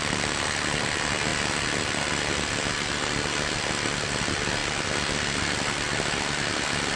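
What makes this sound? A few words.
impact wrench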